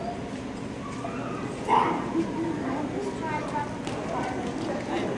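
A dog barking once, loud and sharp, about one and a half seconds in, over a steady murmur of voices echoing in a large hall.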